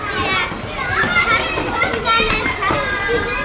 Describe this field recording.
schüler auf pausenhof und in den schulgängen, project: : resonanzen - neanderland - social ambiences/ listen to the people - in & outdoor nearfield recordings